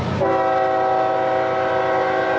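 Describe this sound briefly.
Freight locomotive's multi-chime air horn sounding several long blasts and one short one, ending long, long, short, long: the grade-crossing signal. Between the blasts the train is heard rolling past with the clatter of its cars.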